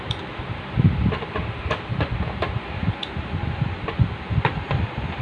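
Hard plastic toy parts being handled and fitted together: irregular clicks and light knocks as a black piece is set into the Transformers Kingdom Commander Class Rodimus Prime trailer.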